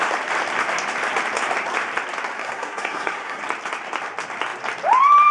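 Audience applauding steadily. Near the end, one person's loud drawn-out call rises and then falls in pitch over the clapping.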